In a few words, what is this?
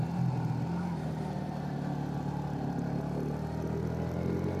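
motorcycle engine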